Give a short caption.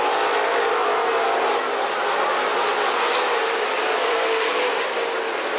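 Engines of a field of dirt late model race cars running at racing speed in a pack, a loud, dense, steady engine din.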